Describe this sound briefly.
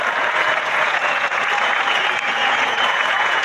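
Large audience applauding steadily throughout, with a few brief voices heard over the clapping.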